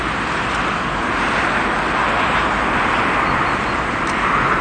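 Distant 2TE25KM twin-section diesel locomotive working under power with a freight train, heard as a steady drone and rumble as it approaches.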